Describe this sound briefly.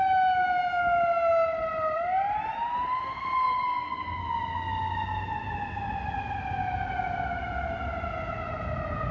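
Emergency vehicle siren on a slow wail.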